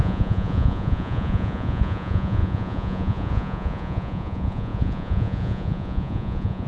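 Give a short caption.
Wind rumbling on a handlebar-mounted microphone's furry windscreen while a bicycle rolls along a tarmac road, with steady tyre noise.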